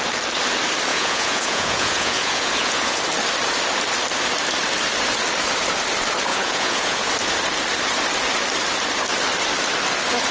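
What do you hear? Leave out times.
Steady hiss of rain, with occasional light taps of chickens pecking at a hand-held corn cob.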